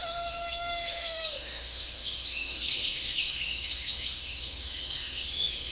綠屋民宿, 埔里鎮桃米里 - Early morning
Early morning, Birdsong, Chicken sounds, Dogs barking, at the Hostel
Puli Township, Nantou County, Taiwan, 29 April 2015, ~05:00